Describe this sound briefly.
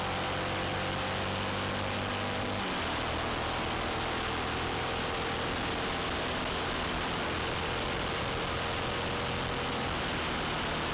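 Yamaha XT motorcycle engine pulling hard at speed, its note rising and stepping down at several gear changes, under heavy wind noise on the microphone.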